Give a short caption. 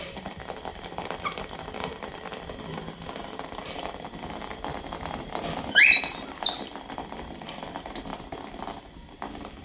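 Water running and splashing.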